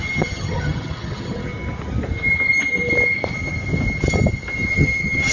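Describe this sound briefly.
NJ Transit passenger train rolling along the yard's curved track, its wheels squealing over a low rumble.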